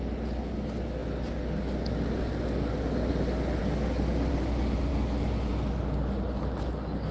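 A vehicle passing on a city street, a low rumble that builds to its loudest about halfway through and then eases off.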